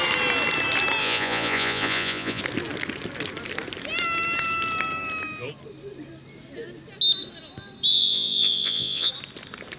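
High-pitched shouting and cheering voices celebrating a stoppage-time goal, with one long held call about three and a half seconds in. Then a referee's whistle: a short blast about six and a half seconds in and a long blast about a second later, the full-time whistle.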